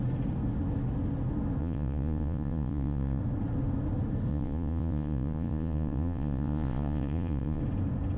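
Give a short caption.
Steady engine and tyre noise of a camper van cruising on a sealed road, heard inside the cab.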